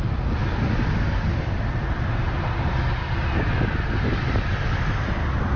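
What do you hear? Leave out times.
Steady wind and road rumble on a handlebar-mounted camera's microphone while riding a road bike, with cars passing now and then.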